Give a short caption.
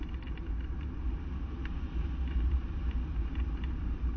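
Steady wind rush and rumble from the airflow buffeting the microphone of a camera mounted on a flying hang glider's wing.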